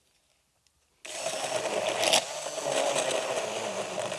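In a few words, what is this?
blender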